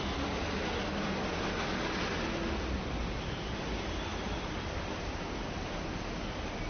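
Steady city road traffic noise from buses and cars on a busy street, with wind rumbling on the microphone.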